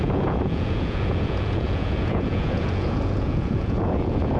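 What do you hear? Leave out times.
Wind buffeting the microphone over a steady low hum.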